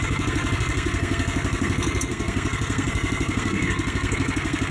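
BCS 853 walk-behind tractor's small air-cooled gasoline engine idling steadily with an even firing beat, and a light click about two seconds in.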